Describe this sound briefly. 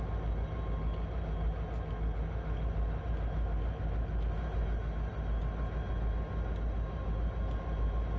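Diesel-electric freight locomotives passing close by, engines running with a steady whine over the low rumble of the moving train.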